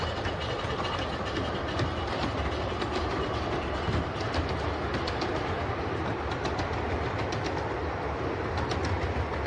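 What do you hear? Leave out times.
A 10¼-inch-gauge steam locomotive hauling a train of carriages draws nearer and passes close by, its running and the clatter of wheels over the rail joints growing steadily louder.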